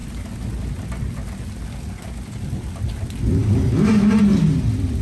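Steady rain during a night thunderstorm, with a louder low rumble swelling up about three and a half seconds in, peaking and then easing off.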